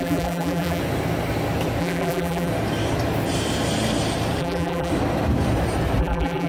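Steady low rumble and hum inside a New York City subway car on the B line, with a few low knocks about five and a half seconds in.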